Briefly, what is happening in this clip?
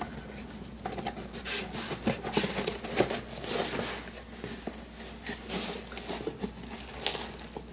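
Paper and cardboard packaging being handled.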